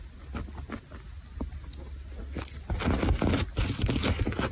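A small dog chewing and gnawing on something held between its front paws: faint crunching and clicking that starts about three seconds in.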